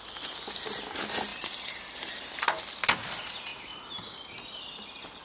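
Close rustling and handling movement, with two sharp knocks about half a second apart near the middle, the loudest sounds here.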